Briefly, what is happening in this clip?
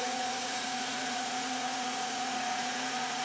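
Zhan Fei SDC-1500 CNC mortising machine running, its router spindles giving a steady whine over a noisy hiss as they cut mortises in wooden chair rails.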